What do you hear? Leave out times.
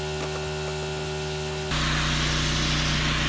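Small gasoline pressure washer engine running steadily.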